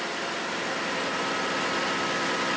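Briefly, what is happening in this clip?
The Honey Bee tractor's V12 Cummins diesel idling steadily just after being air-started.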